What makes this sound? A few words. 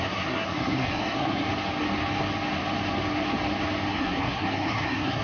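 washing machine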